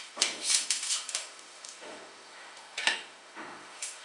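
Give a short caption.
Forks and knives clinking and scraping on ceramic plates as people eat, in irregular clusters of sharp clinks.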